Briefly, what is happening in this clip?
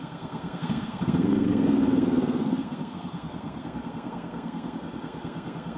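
Honda CB500X's parallel-twin engine ticking over and pulling away with short throttle blips.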